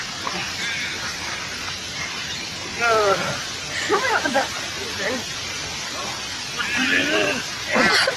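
Human voices laughing and calling out without words: a falling cry a little past two and a half seconds in, then a run of short, repeated laugh-like calls in the last three seconds, with quiet stretches between.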